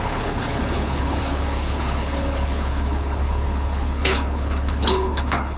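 Concrete mixer truck's diesel engine idling steadily, with several sharp metal clanks near the end as the steel discharge chutes are handled.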